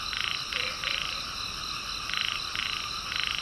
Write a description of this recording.
Frogs chirping, Early morning, Zoom H2n MS+XY